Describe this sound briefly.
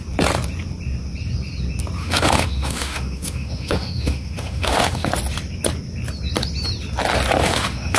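Small hand trowel scraping into dry earth and tipping soil into a plastic plant pot: an irregular run of short, gritty scrapes and crunches.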